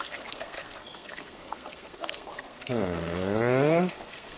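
River water flowing steadily. About two and a half seconds in, a loud pitched hum with many overtones sounds for just over a second, dipping and then rising in pitch.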